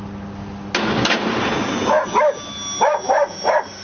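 A dog barking repeatedly, about six short barks in under two seconds, after a sharp bang about a second in. A steady low hum runs underneath.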